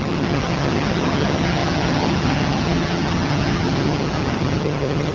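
Rushing water of a cascading river and small waterfall close by: a steady, even rush with no breaks.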